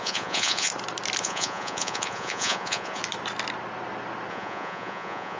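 Thin plastic wrapper crinkling and crackling as it is crumpled and peeled off a small toy by hand, stopping about three seconds in.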